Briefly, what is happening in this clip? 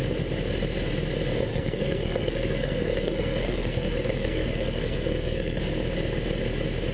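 Zlin Z-126's Walter Minor four-cylinder engine and propeller running steadily, heard from the cockpit as the plane comes in to land.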